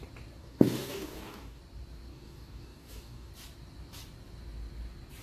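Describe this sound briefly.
Two-post car lift being released to lower the vehicle.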